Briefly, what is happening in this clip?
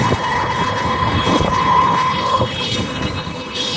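Street traffic heard from inside a moving rickshaw: a vehicle motor's steady whine that slowly rises and falls in pitch.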